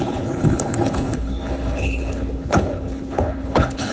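A kitchen utensil knocking sharply against a cooking pot three times within about a second, over a faint steady hum.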